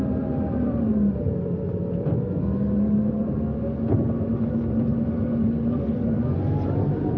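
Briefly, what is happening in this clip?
Forklift running while being driven.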